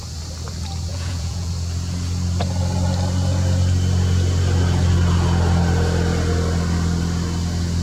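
A steady low engine rumble that swells to its loudest around the middle and then eases a little, like a motor vehicle running close by.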